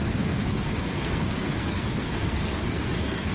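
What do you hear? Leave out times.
Steady rain falling in a thunderstorm, with scattered sharp drop ticks close by.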